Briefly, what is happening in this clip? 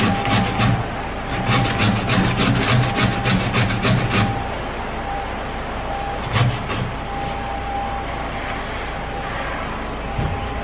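Lemon rubbed up and down a stainless steel flat grater to grate off the zest.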